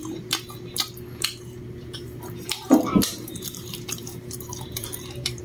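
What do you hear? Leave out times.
Someone eating a meal: a run of sharp, irregular clicks and clinks.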